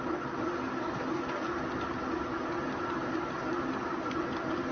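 Steady background hum with a few faint constant tones, and faint keyboard clicks as text is typed.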